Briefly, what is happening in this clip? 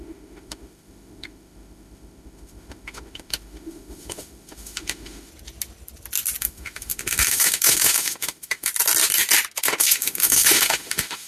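Plastic film label being torn and peeled off a PET soda bottle.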